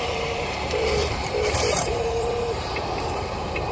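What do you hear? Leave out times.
Small electric drive motors and plastic gearboxes of a radio-controlled toy wheel loader whining in short on-off spurts as it is driven, over a steady mechanical hiss.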